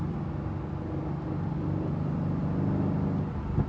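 Twin-turbo V8 of a 2019 Aston Martin Vantage heard from inside the cabin while cruising, its drone growing stronger as the car goes into Track mode and the revs rise. One short crack comes near the end.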